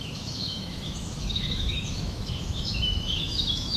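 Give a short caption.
Small birds chirping in quick short calls over a steady low background rumble.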